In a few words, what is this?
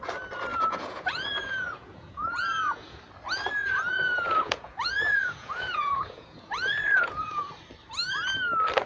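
kitten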